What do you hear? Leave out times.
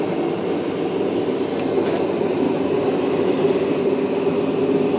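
Steady rumble of a moving passenger train, heard from inside the carriage, with scattered light clicks and ticks.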